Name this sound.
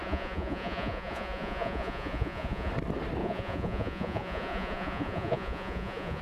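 jet airliner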